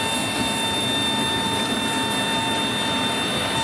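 Steady drone of aircraft machinery with a constant high whine of several tones, heard inside a C-17 Globemaster's cargo hold.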